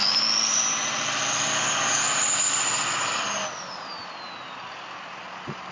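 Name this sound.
truck engine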